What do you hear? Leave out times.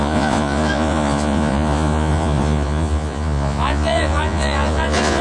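Diesel engines of two Preet 987 combine harvesters running under load as one tows the other, stuck in a ditch, out with a strap.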